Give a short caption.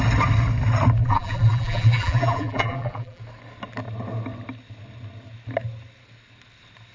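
Steady rumble and wind noise of a bicycle riding over wet city streets, picked up by a handlebar-mounted GoPro Hero 2 in its housing.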